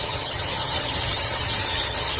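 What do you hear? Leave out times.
Shindaiwa LA66 cut-off saw with a 180 mm carbide-tipped blade cutting through square steel tube. After a low motor rumble.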